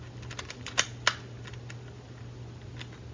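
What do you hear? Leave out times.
Plastic twisty puzzle cube being turned by hand: a scattered run of clicks and clacks as the layers turn.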